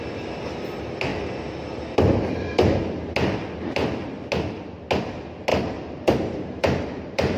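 A hammer striking a sheet-metal air duct section with sharp, ringing blows. There is one blow about a second in, then a steady run of about ten blows at roughly two a second.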